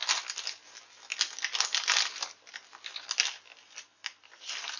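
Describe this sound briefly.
Plastic poly mailer bag crinkling as it is cut open along its edge with scissors: irregular crackling snips and rustles.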